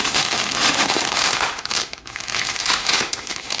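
Clear plastic wrapping crinkling and rustling as it is handled, dense for about the first two seconds and then thinning to scattered crackles.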